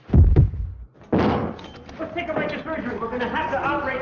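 A heavy door slam, a deep thud in the first second, followed by a busy jumble of overlapping voices.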